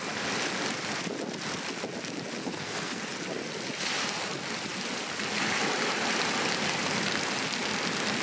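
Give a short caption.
Heavy rain falling in a storm, a steady dense hiss that swells louder for stretches, with wind.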